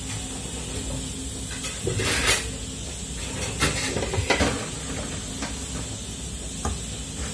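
Scattered clicks and knocks of a spoon and cookware on a gas stove, the loudest a short noisy burst about two and a half seconds in. A steady faint hiss runs underneath while a paratha cooks on a hot, steaming pan.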